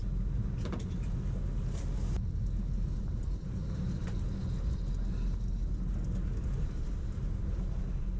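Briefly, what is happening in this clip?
Boat engine running steadily with a deep, even hum, and a few light knocks on deck.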